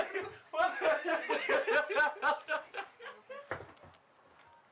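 Men laughing hard in quick, choppy bursts; the laughter dies down about three seconds in.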